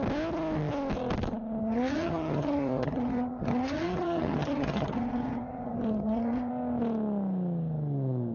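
Infiniti G37 sedan's 3.7-litre V6, revved while parked, through a SOHO 3-inch single-exit exhaust with resonated test pipes. Several quick rev blips rise and fall, one rev is held a little past the middle, and near the end the revs fall back toward idle.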